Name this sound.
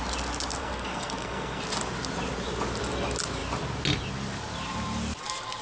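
rooster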